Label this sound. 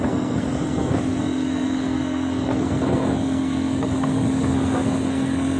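vehicle engine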